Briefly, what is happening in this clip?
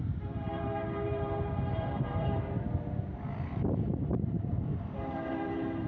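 Distant train horn sounding a chord in long blasts: two long blasts.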